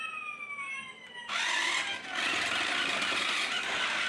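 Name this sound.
RC toy car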